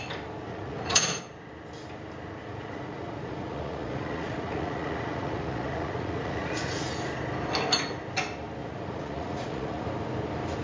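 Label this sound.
bench vise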